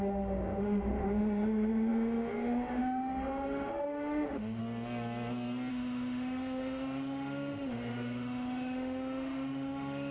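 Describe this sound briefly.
Racing touring car engines heard from inside the cockpit at full throttle.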